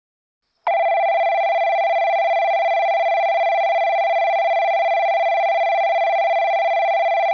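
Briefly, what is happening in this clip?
Japanese railway platform electric bells ringing: four Kanno-type opening bells.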